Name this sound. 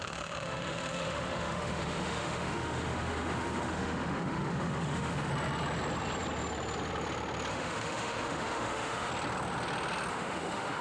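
diesel locomotive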